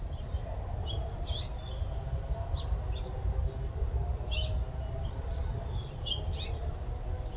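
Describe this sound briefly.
Wild songbirds chirping in short, high notes scattered irregularly, over a steady low rumble of background noise.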